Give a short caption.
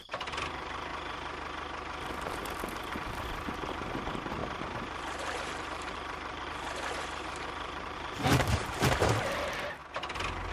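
Small engine running steadily at idle.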